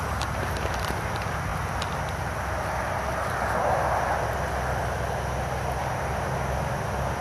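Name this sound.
ambient noise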